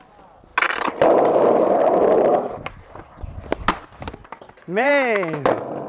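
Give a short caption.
Skateboard wheels rolling over concrete in long runs, broken by sharp clacks of tail pops and board landings.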